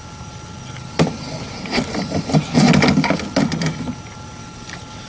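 Handling noise from a sewer scope camera head, which is being grabbed by a gloved hand: a sharp click about a second in, then a cluster of knocks and scrapes for about two seconds.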